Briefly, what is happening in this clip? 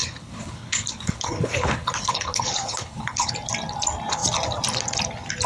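Small dog lapping water from a bowl: a long, steady run of faint, quick wet laps.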